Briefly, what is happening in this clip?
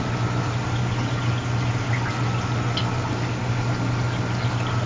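Reef aquarium's running water: a steady trickling and splashing with small scattered drips, over a low steady hum.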